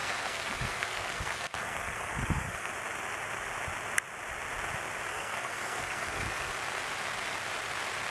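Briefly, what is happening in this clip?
Steady hiss of rain falling on a pond.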